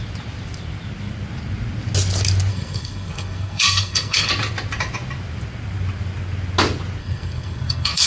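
Small steel fasteners clinking by hand: a bolt, washer and nut being handled and fitted to an exhaust hanger bracket on a steel frame rail, a few scattered metallic clicks over a low steady hum.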